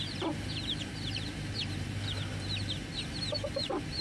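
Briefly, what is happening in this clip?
Chicks peeping in quick, high, continuous chirps, with occasional lower clucks from the hens pecking around them.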